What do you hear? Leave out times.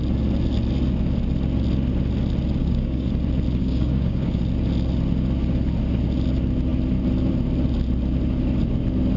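Rally car engine heard from inside the cabin, idling steadily.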